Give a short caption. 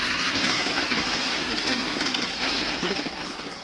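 Ride-on miniature steam train running along its track, heard from on board.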